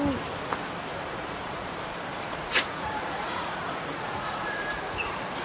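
A short, arched hooting call from an animal right at the start, over quiet outdoor ambience. A single sharp click comes at about three seconds in, with a few faint high chirps here and there.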